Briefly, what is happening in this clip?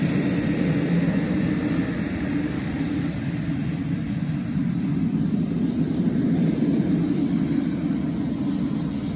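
Propeller plane's engines running as it taxis away down the runway, a steady drone that eases slowly as it moves off.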